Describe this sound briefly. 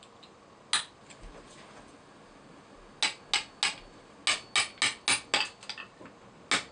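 Hammer striking a steel drift punch to drive the groove pin through the planetary and shaft of a KitchenAid stand mixer. Sharp metallic taps come in quick runs of several.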